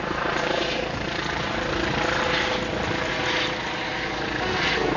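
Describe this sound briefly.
A helicopter running steadily overhead, a continuous engine and rotor noise, with people's voices mixed in.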